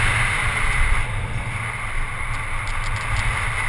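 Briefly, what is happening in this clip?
Wind rushing over a GoPro HD camera on a mountain bike speeding down an asphalt road, with low tyre rumble.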